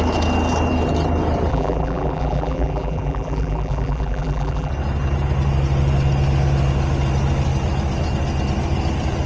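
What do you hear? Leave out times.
Diesel engine of an M939A2 five-ton military truck running steadily, heard from inside its cab.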